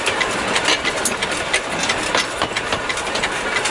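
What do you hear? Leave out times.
Steam locomotive running along the track, its driving wheels, coupling rods and valve gear in motion: a steady mechanical rattle thick with sharp clicks and clanks from the running gear and rails.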